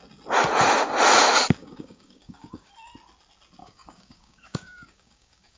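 A cat hissing: two harsh hisses back to back, about a second long together, near the start. A single sharp click follows a few seconds later.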